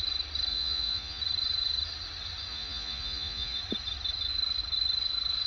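Night insects, crickets, trilling steadily in a high pitch, in long runs with brief pauses, over a low steady hum. A single faint short knock comes about three and a half seconds in.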